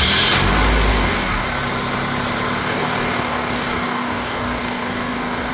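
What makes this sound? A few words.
car engine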